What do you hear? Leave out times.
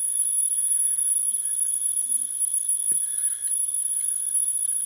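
Cassette deck playing a 10 kHz test tone from an alignment tape: a steady, much higher-pitched whine whose loudness flickers as the playback head's azimuth screw is turned.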